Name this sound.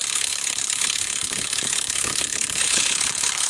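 ratchet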